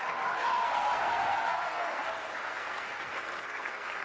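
Large audience applauding and cheering. It is loudest in the first couple of seconds, then the clapping gradually dies down.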